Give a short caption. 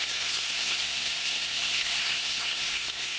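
Audience applauding steadily, a dense even clapping.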